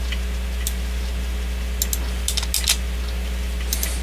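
A handful of faint computer keyboard and mouse clicks, most of them two to three seconds in, over a low steady hum.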